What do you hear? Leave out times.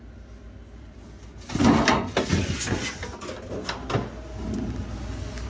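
Plastic rear panel of a refrigerator's freezer compartment being pulled free and handled: a few light clicks.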